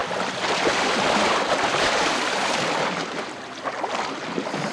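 Steady rushing noise of wind and sea water around a small fishing boat, easing slightly about three and a half seconds in.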